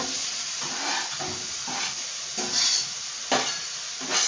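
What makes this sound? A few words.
frying onions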